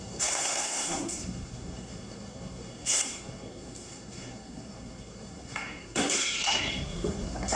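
Air impact wrench running in short bursts on bolts at the top of a Toyota 14Z diesel engine's cylinder head: a longer burst about half a second in, a short one near three seconds, then sharp metal clanks and a ringing clink of steel in the last two seconds as the tool is handled.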